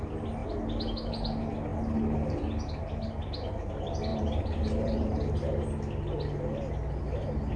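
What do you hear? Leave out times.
Garden birds chirping, short high calls scattered through, over a low steady hum and rumble.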